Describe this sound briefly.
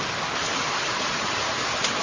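Steady rush of a stream flowing over rocks, with sharp cracks and knocks as green bamboo is split into strips with a machete. The cracks come singly now and then.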